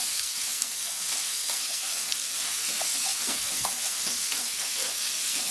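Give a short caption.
Minced chicken frying in a hot nonstick frying pan.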